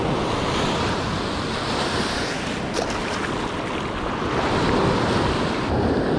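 Ocean surf breaking and washing up over the sand at the shoreline, with wind rumbling on the microphone.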